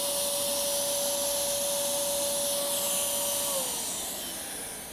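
Electric air pump running in reverse to suck the air out of an inflatable mirror ball, a steady whine with a hiss of air. About three and a half seconds in its pitch drops and it fades as the motor spins down.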